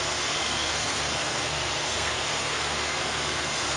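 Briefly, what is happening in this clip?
Steady, even roar from fire engines running their pumps to feed aerial ladder water streams.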